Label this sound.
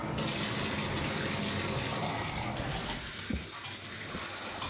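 shower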